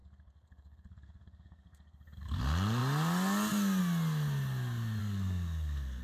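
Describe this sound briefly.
Off-road buggy's engine idling quietly.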